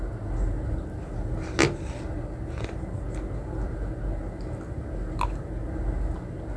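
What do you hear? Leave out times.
A person chewing and biting food close to the microphone, over a steady faint hum.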